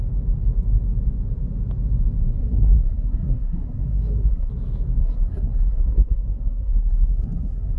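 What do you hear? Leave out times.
Car driving along: a steady low rumble of road and engine noise.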